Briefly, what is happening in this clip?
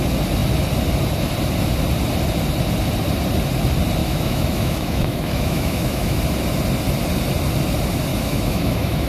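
Water pouring over a small canal weir into churning white water: a steady, unbroken rush, heaviest in the low end.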